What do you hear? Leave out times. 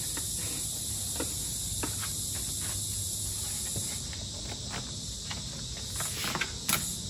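Scissors snipping through a cereal box's thin cardboard in short, irregular cuts, over a steady high chirring of insects.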